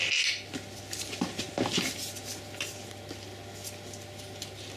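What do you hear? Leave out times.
Metal hand tools working the engine-to-gearbox bolts.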